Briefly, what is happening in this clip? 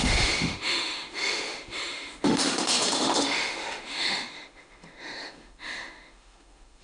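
Loud crashes of something breaking.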